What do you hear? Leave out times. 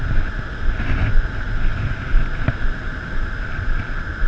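Background noise of an aluminium fishing boat sitting on a river.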